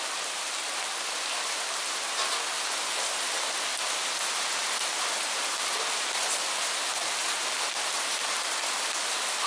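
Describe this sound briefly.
Light rain falling steadily: an even hiss with the sharp ticks of single drops landing here and there.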